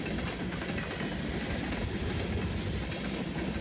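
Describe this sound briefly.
Railroad tank cars of a freight train rolling past at close range: a steady rumble of steel wheels on rail, with occasional sharp clicks.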